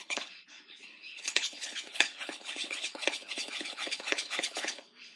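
Metal spoon clinking and scraping against the inside of a ceramic mug as mug-cake batter is stirred, in quick, rapid strokes. It eases off briefly about half a second in, then clinks steadily again until it stops near the end.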